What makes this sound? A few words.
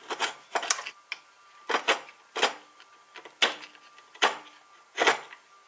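chisel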